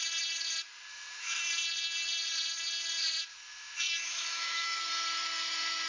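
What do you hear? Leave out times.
Handheld rotary tool whining at high speed as its small bit grinds at the rusty pocket knife.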